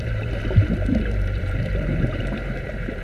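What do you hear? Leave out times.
Underwater sound picked up by the camera: a muffled, steady wash of water with occasional gurgling and faint clicks.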